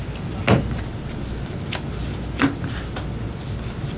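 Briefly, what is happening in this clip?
2024 Topps Heritage baseball cards being handled and flipped through: faint rustling and small ticks.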